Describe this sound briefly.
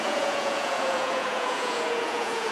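Keihan 2200 series electric train moving at low speed, with a steady rush of wheels on rail and a whine from its running gear that falls slowly and steadily in pitch.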